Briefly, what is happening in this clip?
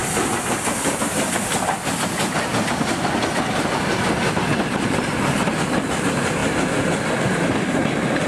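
Ol49 steam locomotive pulling away with a passenger train: loud steam hissing, and the wheels of the locomotive and coaches clattering over the rail joints.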